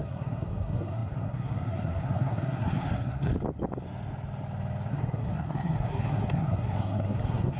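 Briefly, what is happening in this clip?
Lifted monster truck's engine running and revving as the truck drives over rough ground, its pitch rising and falling with the throttle.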